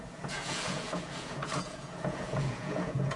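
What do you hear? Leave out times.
Homemade table saw's blade-raising mechanism being worked as the blade rises through the tabletop.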